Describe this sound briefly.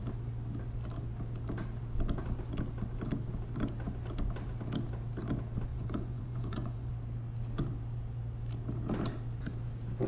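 Small, irregular metallic clicks and taps of a nut driver turning a jam nut down inside a pressure washer unloader valve's adjusting knob.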